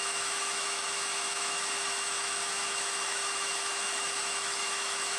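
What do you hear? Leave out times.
Vacuum cleaner running steadily: a constant rush of air with a motor whine held at a few fixed pitches, never changing in level.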